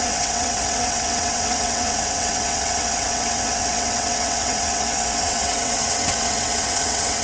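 Chevrolet Tahoe / GMC Yukon V8 engine idling steadily while parked, its electric cooling fan still off with the coolant at 93 °C, just below the 94 °C at which the fan cuts in.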